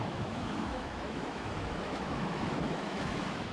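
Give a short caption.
Small sea waves breaking and washing up a sandy shore.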